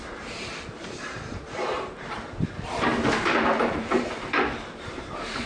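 A plastic bread bag rustling and crinkling as bread is handled on a kitchen counter, loudest for a second or so about three seconds in.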